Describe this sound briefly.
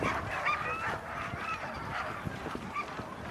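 A team of sled dogs barking and yipping together, many short high calls overlapping.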